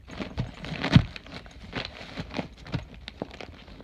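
A dog handling a gift-wrapped present: irregular crinkling and rustling of wrapping paper with soft knocks as the package is picked up, dropped and mouthed, the loudest knock about a second in.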